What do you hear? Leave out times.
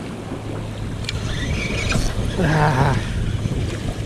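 Waves washing against rocks.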